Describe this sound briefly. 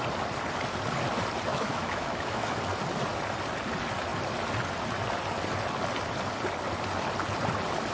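Medium river rapids: water rushing and gurgling over rocks in a steady, even flow.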